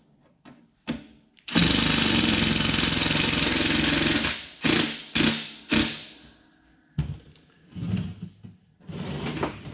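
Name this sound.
cordless drill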